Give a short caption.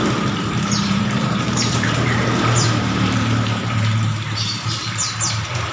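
Water from a hose splashing steadily into a koi tank.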